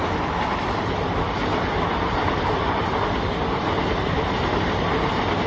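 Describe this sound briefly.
Passenger express train's coaches rushing past at speed, wheels clattering over the rail joints.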